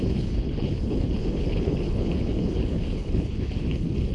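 Wind buffeting the handlebar-mounted camera's microphone as a ski bike runs downhill, a loud steady rumble. Under it is a steady hiss of the bike's skis sliding over packed, groomed snow.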